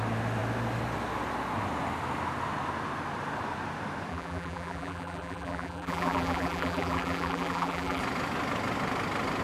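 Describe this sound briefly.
Road traffic passing at night.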